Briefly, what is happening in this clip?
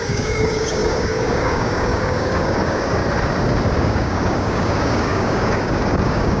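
Electric go-kart running at racing speed: its motor whine rises and falls again and again as the kart speeds up and slows, over a dense rumble and rattle of the kart on the track.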